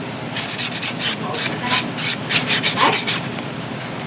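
A hand nail file rubbing on acrylic nails in quick back-and-forth strokes, in two short runs that stop about three seconds in.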